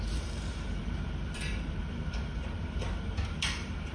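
Scattered light clicks and taps of small metal parts being handled inside an opened gas stove, with one sharper click near the end, over a steady low hum.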